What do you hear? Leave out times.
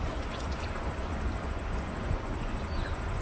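Shallow river water splashing and dripping as a cast net is worked by hand.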